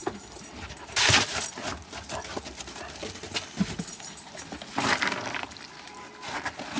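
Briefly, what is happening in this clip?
Footsteps crunching in snow and on snowy wooden steps: irregular crunches and knocks, with a few louder bursts of crunching.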